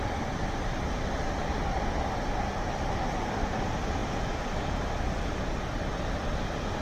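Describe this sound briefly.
Steady roar of road traffic.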